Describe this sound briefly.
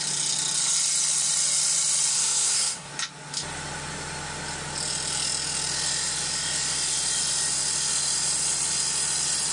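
A turning tool cutting a spinning zelkova bowl blank on a wood lathe: a continuous scraping hiss as the tool shears the wood, over the steady hum of the lathe.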